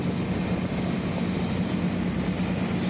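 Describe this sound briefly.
Airport ground vehicle driving, its engine giving a steady low drone under dense wind and road noise.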